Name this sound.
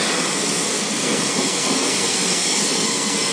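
steam locomotive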